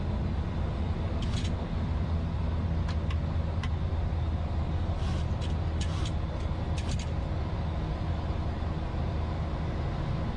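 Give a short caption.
Steady cockpit noise of a Boeing 737 climbing after takeoff: a continuous rush of engine and airflow noise over a low hum.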